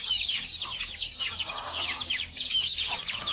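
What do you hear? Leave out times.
Young chickens peeping continuously in rapid, high, falling chirps, with lower clucking calls breaking in every so often.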